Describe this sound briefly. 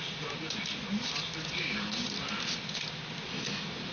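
Card stock and ribbon being handled and pressed down on a craft table: scattered light taps and rustles.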